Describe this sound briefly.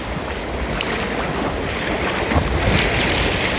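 Shallow sea surf washing and splashing close around the microphone.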